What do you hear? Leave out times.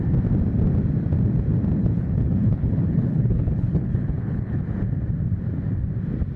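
Steady wind rush buffeting the microphone of a camera on a motorcycle riding at road speed, with the motorcycle's engine and tyre noise running beneath it.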